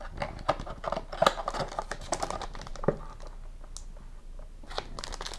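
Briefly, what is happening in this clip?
Foil wrapper of a sealed hockey card pack crinkling and crackling in the hands as it is handled, with the cardboard box being handled alongside it.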